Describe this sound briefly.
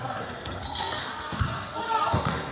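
Basketball bouncing on a hardwood gym floor during play, with indistinct voices calling out, all echoing in a large gymnasium.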